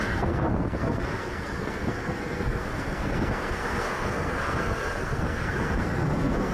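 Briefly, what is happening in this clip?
Strong wind buffeting the microphone on the deck of a gaff-rigged sailing yacht under way, over the rush of the sea along the hull.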